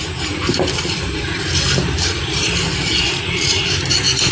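Metal spatula cutting and scraping through set khoya barfi in a glass baking dish: soft scraping with a few light taps of metal on glass, the sharpest near the end.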